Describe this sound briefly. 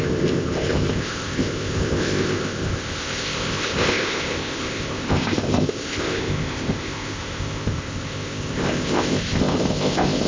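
Storm wind buffeting the microphone over heavy seas breaking against a bulk carrier's hull, a steady loud rushing with gusty surges.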